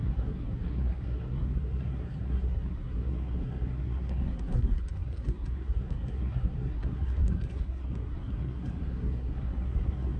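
Car driving on a wet road, heard from inside the cabin: a steady hum of engine and tyres, with a couple of louder bumps about four and a half and seven and a half seconds in.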